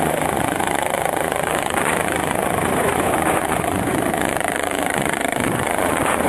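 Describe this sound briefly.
Light helicopter's rotor and turbine running loud and steady as it lifts off and passes low overhead.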